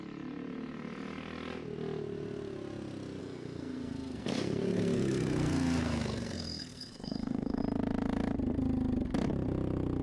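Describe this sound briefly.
Big 650cc single-cylinder motorcycle engine with a custom exhaust, ridden hard.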